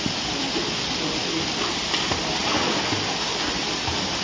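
Steady rushing water, with faint voices in the background.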